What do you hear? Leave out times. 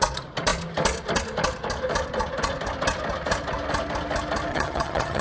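1957 OTO Melara C25 R4 tractor engine being started by hand: a few uneven first firings.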